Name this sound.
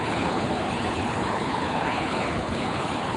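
background noise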